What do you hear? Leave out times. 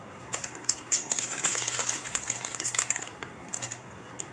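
Handling noises from unboxed computer parts and their packaging.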